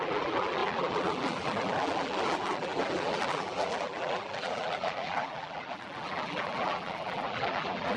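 Lockheed Martin F-22 Raptor's twin Pratt & Whitney F119 turbofans in a hard banking pass: loud, steady jet noise with a ragged crackle, easing slightly about two-thirds of the way through and building again.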